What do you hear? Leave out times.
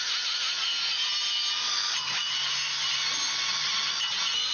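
Cordless Snap-on power tool spinning a small abrasive pad against aluminium rocker housings, a steady whir with a rubbing, grinding edge as old gasket material is scuffed off the sealing surfaces.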